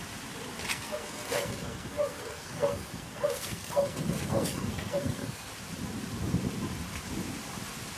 Autumn Bakio
Warm south wind in the trees and leaves running through the streets